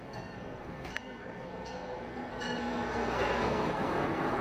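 Amtrak electric-locomotive-hauled passenger train pulling into the platform and past at close range: a rushing rumble of wheels and running gear that grows louder about halfway through as the locomotive and coaches draw alongside.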